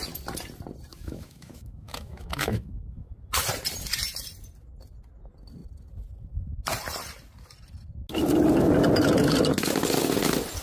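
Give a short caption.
Glass jars and bottles, some filled with coloured powder, smashing on paving stones one after another: about six separate crashes with shards clinking.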